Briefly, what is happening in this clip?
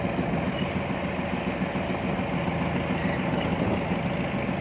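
Engine of a motor launch running steadily under way, heard from on board.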